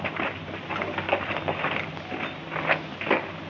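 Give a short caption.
Footsteps and scuffs on a rocky mine floor, with irregular knocks.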